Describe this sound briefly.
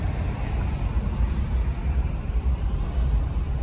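Road traffic in heavy rain: a steady hiss with a deep rumble underneath.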